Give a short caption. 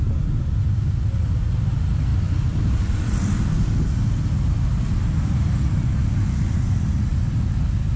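Steady low rumble of motorcycle and car traffic, heard from a moving motorbike, with wind on the microphone.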